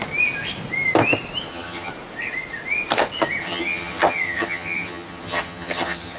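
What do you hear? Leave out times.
A butcher's knife cutting raw lamb on a wooden cutting board, with several sharp knocks of the blade against the board.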